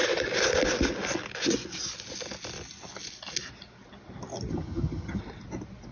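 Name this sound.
cornstarch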